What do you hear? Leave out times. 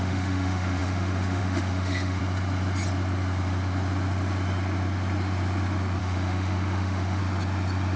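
Komatsu D53P bulldozer's diesel engine running with a steady low drone, and a faint whine that rises and falls now and then.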